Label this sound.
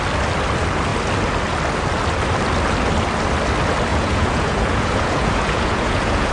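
river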